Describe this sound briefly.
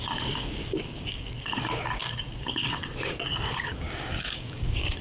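Hands mixing and squeezing raw bone-in meat chunks with tomatoes and garlic in a metal pot.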